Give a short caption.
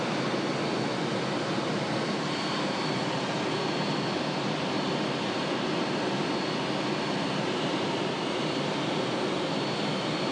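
Steady roar of jet engine and airflow inside the cockpit of a two-seat Skyhawk jet in cruise, with a faint high whine that comes and goes.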